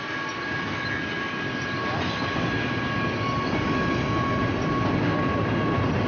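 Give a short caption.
Double-stack intermodal freight train rolling past: a steady rumble of loaded well cars.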